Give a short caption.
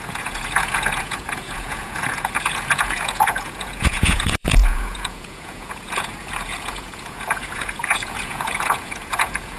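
Sea kayak being paddled: irregular splashes and drips of water from the paddle blades on each stroke, with water lapping along the hull.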